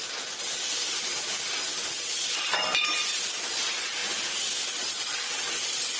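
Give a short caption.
Tube laser cutting machine cutting steel tube: a steady hiss from the cutting head's gas jet and the cut.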